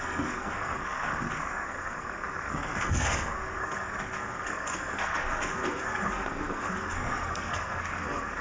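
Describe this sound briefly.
Scottish terriers grumbling and play-growling in short low bursts as they wrestle.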